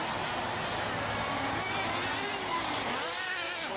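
Nitro R/C touring cars' small two-stroke glow engines running hard, several at once, their whine rising and falling as the cars accelerate and slow through the corners. One engine climbs and drops sharply in pitch about three seconds in.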